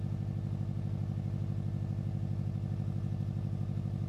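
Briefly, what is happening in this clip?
2005 Subaru WRX's turbocharged flat-four idling steadily on a cold start through a freshly fitted Invidia N1 turboback exhaust, an even, pulsing rumble at the tailpipe. The O2 sensor port in the new downpipe is still open, so the exhaust has a leak.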